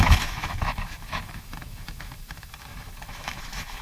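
Wind rumbling on an action camera's microphone outdoors, with a loud gust-like burst at the start, then light knocks, rustles and clicks of handling as a caught bass is lifted and held.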